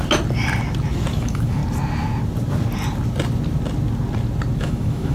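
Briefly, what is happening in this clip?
Close-up mouth sounds of chewing crab ceviche and crunchy tostada, with scattered small crunches.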